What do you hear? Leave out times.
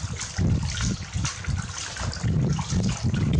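Water trickling and splashing unevenly, with many small splashes, as a baby monkey is washed.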